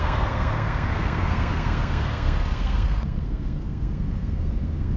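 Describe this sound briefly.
City road traffic: cars driving past, a steady rush of tyre and engine noise over a low rumble.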